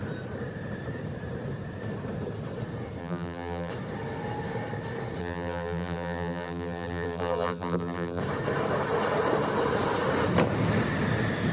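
Tsukuba Express electric train running at speed, heard from the driver's cab: a steady rumble of wheels on rail with a faint high whine. Two short clicks come through, and the running noise grows louder in the second half.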